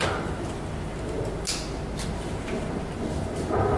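A few short clicks and light scrapes from handling metal hair clips and bobby pins while pinning up hair, the sharpest click a little before the middle, over a steady low room hum.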